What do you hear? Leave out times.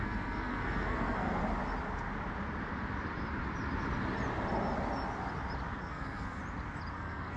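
Steady roar of road traffic from a nearby main road, with faint bird chirps above it.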